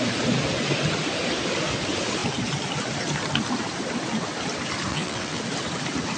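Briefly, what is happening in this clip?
Steady rush of a mountain stream flowing.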